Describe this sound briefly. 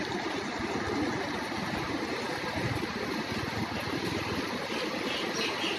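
Swollen Kaveri river in flood, its fast brown water rushing in a steady, even roar.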